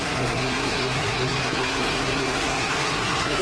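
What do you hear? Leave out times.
Race car's 377-cubic-inch Chevrolet small-block V8 (about 600 hp) running hard, heard from inside the cabin.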